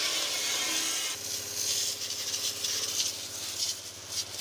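High-pressure washer jet spraying water against a tractor's metal body and chassis. The hiss and spatter are loudest for about the first second and a half, then quieter. Under it runs a steady machine hum, which grows stronger at about that point.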